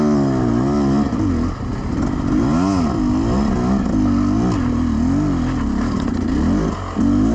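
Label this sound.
motorcycle engine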